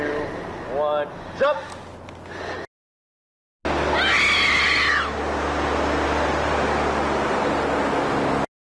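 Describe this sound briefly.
A high-pitched voice cries out in several short calls, some gliding upward.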